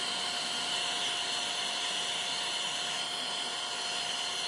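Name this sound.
hair dryer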